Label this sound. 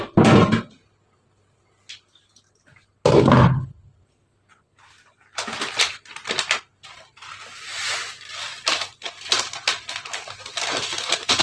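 packet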